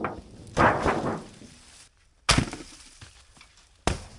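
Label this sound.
impacts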